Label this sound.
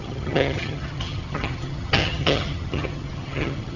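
footsteps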